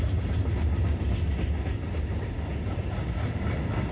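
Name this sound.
freight train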